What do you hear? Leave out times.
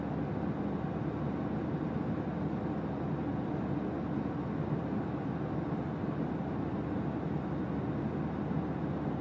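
Steady aircraft engine drone: an even, unchanging rumble with no breaks or shifts in pitch.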